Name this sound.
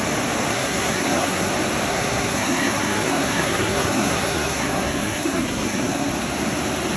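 garbage truck engine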